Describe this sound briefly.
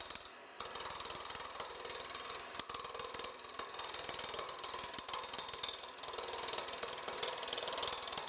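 Spindle gouge cutting the glued-on scrap block down on a spinning wood lathe: a steady, rapid chattering hiss of the cut.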